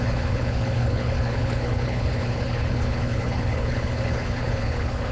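Greenhouse exhaust fan running with a steady electric-motor hum, drawing air through a wetted evaporative cooling pad.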